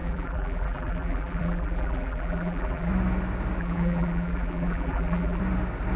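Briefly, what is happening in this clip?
Heavy diesel engine of a truck-mounted crane running steadily as it holds the lift, with a low rumble and a steady hum that drops out briefly a few times.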